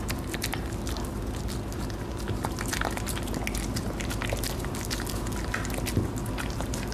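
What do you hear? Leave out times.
Maltese dog eating a whole potato off a wooden floor: irregular chewing and biting, with many short wet clicks of its mouth and teeth.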